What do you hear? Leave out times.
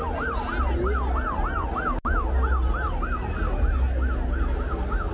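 Emergency vehicle siren on the yelp setting.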